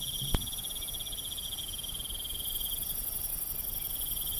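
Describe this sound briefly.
Night insect chorus: crickets trilling steadily in several high-pitched layers. Three sharp clicks cut through it at intervals.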